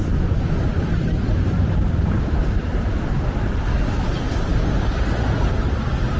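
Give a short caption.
City street ambience: a steady low traffic rumble with vehicles passing and indistinct voices.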